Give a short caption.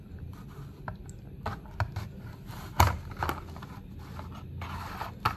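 Plastic blister pack being pried and peeled open from its cardboard backing card by hand: scattered scratching, crinkling and tearing.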